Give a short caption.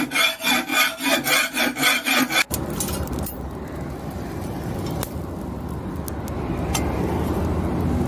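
Hand file scraping across the steel edge of a billhook blade clamped in a vise, in quick, regular strokes.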